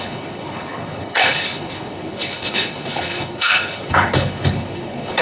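Metal kitchen utensils and dishes knocking and clattering on a counter: a handful of sharp knocks, the loudest about three and a half seconds in, followed by a quick run of smaller ones.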